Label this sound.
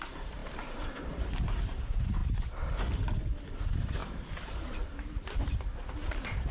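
wind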